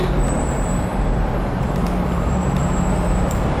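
Steady low hum over a hiss of background noise, with a faint click about three and a half seconds in.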